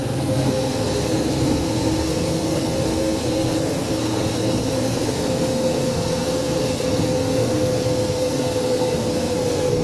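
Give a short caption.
High-speed film slitter rewinder running, with a steady mechanical whir and a held mid-pitched tone as the film web is slit into narrow strips and wound onto rolls.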